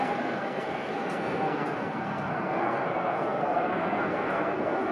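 Air India Boeing 787-8 Dreamliner's GEnx-1B turbofan engines at takeoff thrust as the jet rotates and climbs away: steady jet noise with a faint whine, growing louder about halfway through.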